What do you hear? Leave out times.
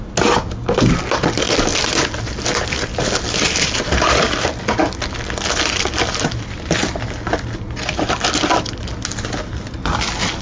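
2014 Panini Elite Extra Edition baseball card packs being handled and opened.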